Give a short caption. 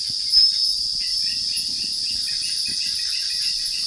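Crickets and other night insects in a steady, high-pitched chorus, over the low crackle of a wood fire, with a few soft knocks.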